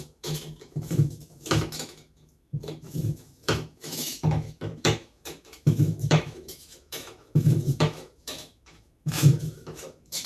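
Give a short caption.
Metal snips cutting a row of slots into the turned edge of an aluminium Zee bar carpet trim.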